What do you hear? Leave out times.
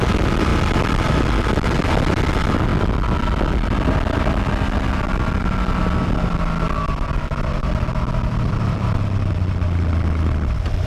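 Motorcycle engine running on the road.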